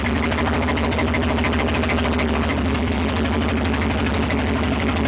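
Truck engine idling with a steady, fast low pulse.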